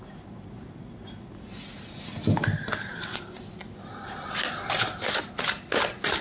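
Deck of tarot cards being handled and shuffled: a quick run of sharp card snaps over the last two seconds. Before that it is nearly silent, apart from a soft knock about two seconds in.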